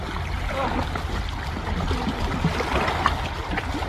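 Harbour water lapping and splashing in the rocky shallows, a steady wash with a low rumble underneath and faint distant voices.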